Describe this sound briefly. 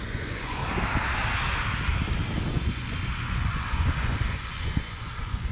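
Wind buffeting the microphone of a camera riding along on a bicycle.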